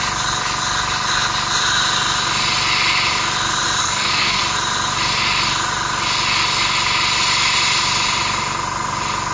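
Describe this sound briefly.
Fine Art FA-180X airbrush with a 0.3 mm nozzle at 1 bar spraying thinned acrylic paint: a steady airy hiss that swells and eases in short bursts as the trigger is worked.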